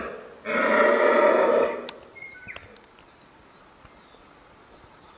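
Red deer stag roaring in the rut: a short first bellow, then a louder, longer roar of about a second and a half that ends about one and a half seconds in.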